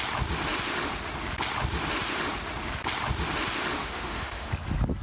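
A man diving into the sea with a splash, then the splashing of his kicks and strokes as he swims away. Wind rumbles on the microphone near the end.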